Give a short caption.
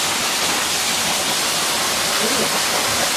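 Small waterfall pouring into a rock pool on a forest creek: a steady, even rushing hiss of falling water.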